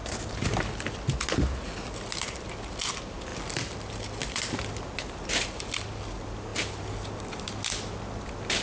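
Dry sticks being snapped by hand: a run of sharp, separate cracks and crackles, roughly one or two a second at uneven spacing.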